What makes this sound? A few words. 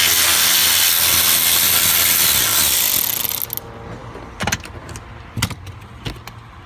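cordless drill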